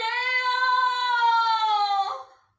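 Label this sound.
woman's voice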